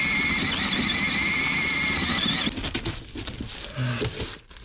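Power drill running hard with a steady high whine for about three seconds, boring through wood, then stopping; scraping and knocks follow as the work goes on.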